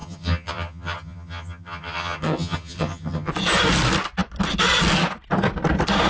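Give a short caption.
Wooden thunks, knocks and scrapes as cabinet panels are fitted and tapped into place, coming in short irregular bursts.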